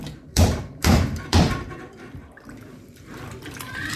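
A lump of wet clay slapped down onto the clay mound on a potter's wheel to fix it in place: four heavy thuds about half a second apart, the first the loudest.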